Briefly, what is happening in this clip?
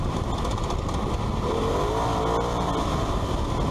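Polaris RZR side-by-side engine running hard, heard from inside the open cockpit.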